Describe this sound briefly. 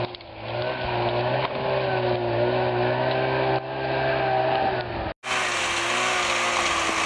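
Snowmobile engine running steadily under load, its pitch wavering a little.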